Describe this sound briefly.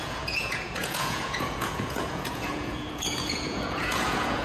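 Badminton rackets striking shuttlecocks.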